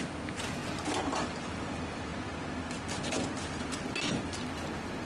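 Dishes and utensils being handled on a counter: a few light clinks and knocks, the loudest a sharp knock a little past three and a half seconds in, over steady background noise.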